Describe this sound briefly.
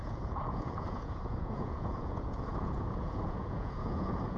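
Wind buffeting the camera microphone and mountain-bike tyres rolling fast over loose dirt and rocks, a loud, steady rushing and rattling throughout the descent.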